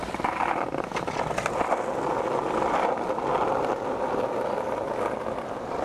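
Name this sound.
skateboard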